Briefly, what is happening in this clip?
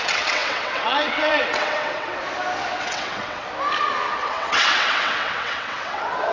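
Youth ice hockey play in an indoor rink: skate blades scraping the ice, sharp clacks of sticks and puck, and players' shouts, all echoing in the large hall.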